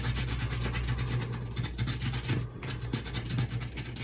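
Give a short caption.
Rapid, faint scratching and rubbing on a small paper scratch-off card as its coating is scraped away.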